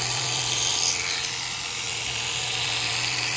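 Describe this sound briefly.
Handheld electric livestock shears running continuously as they cut through thick llama fleece: a steady motor hum with a high buzzing whine, rising and falling slightly in level as the blades work.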